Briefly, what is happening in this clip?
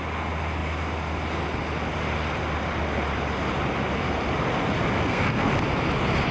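Ocean water washing and splashing right around a surfer in small surf, with wind buffeting the microphone.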